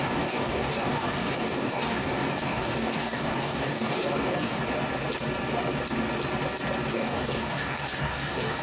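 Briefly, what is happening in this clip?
Small metal-turning lathe running while cutting a steel bar.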